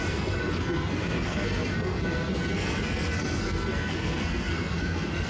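Covered hopper cars of a freight grain train rolling through a grade crossing: a steady low rumble of wheels on rail with clickety-clack, and a faint steady high tone over it.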